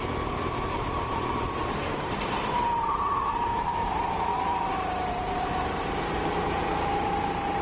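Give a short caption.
270 cc four-stroke kart engine running hard through a lap, heard from the driver's seat.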